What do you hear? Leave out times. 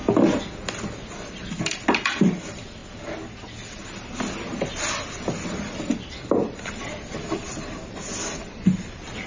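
Long thin wooden rolling pin (oklava) working a thin sheet of yufka dough on a wooden board: irregular knocks and thuds of the pin on the board, with a few short swishes as the dough sheet is lifted on the pin and spread out again.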